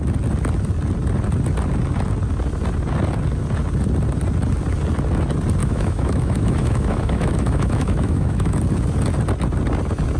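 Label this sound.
wind noise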